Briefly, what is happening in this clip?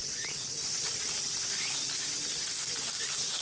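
Steady high-pitched insect chorus.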